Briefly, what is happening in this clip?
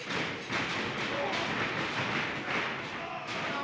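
Repeated thuds of pro wrestlers' strikes and bodies hitting the ring canvas, under steady crowd shouting.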